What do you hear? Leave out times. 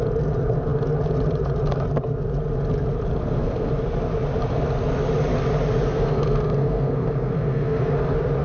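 Steady loud rumble of wind and road noise on a camera carried along on a moving bicycle.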